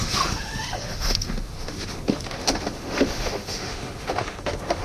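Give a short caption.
Handling an Ocean & Earth padded surfboard bag: the zip is run open and the board slid out. The fabric rustles and scrapes in irregular short bursts.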